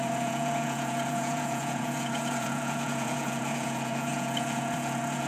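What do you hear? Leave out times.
A tracked anchor-installation rig's engine runs steadily under load while its hydraulic rotary head screws a ground anchor into hard ground.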